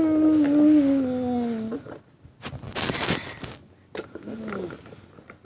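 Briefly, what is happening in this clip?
A young girl's voice making play sounds.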